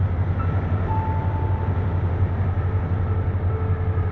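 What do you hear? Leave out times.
Steady low rumbling hum with air rush, picked up by a keychain camera riding on an RC Phoenix 2000 glider in flight.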